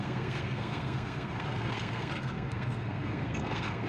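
Steady low mechanical hum with a noisy hiss over it, and a few faint light clicks.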